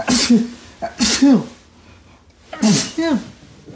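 A person sneezing three times in quick succession, each sneeze a sharp burst with a falling voiced tail; the last one, near the end, is the loudest.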